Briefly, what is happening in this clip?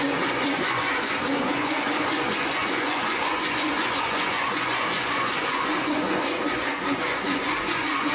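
Oak wood being sawn, a steady, noisy cutting sound.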